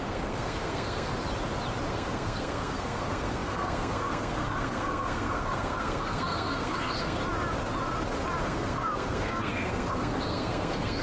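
Outdoor rural ambience: birds calling now and then over a steady background hiss, with a rapid chattering call joining about three and a half seconds in.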